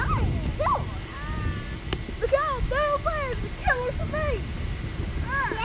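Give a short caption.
Distant voices calling out and chattering, too faint to make out words, over a low rumble.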